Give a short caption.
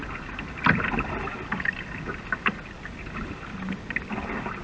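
Racing canoe under paddle: blades dipping and splashing with each stroke and water running along the hull. A few sharp knocks break in.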